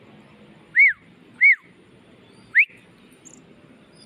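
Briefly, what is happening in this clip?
A person whistling three short, loud whistles to call a tame oriental magpie-robin. The first two rise and fall, and the last is a quick upward sweep.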